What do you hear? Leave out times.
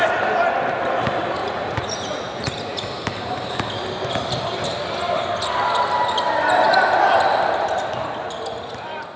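Basketball game sound in a gym: a crowd chattering, with scattered sharp knocks of a ball bouncing on the court.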